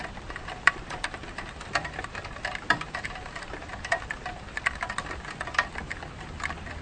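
Light rain on a clay tile roof: many irregular drips and taps, several a second, over a soft steady hiss.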